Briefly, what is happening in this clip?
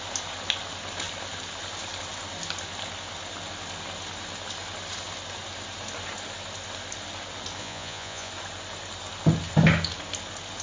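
Pakora batter deep-frying in hot ghee in a karahi: a steady sizzle with fine crackling pops.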